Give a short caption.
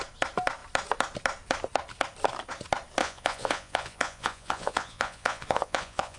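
Knives chopping on wooden cutting boards.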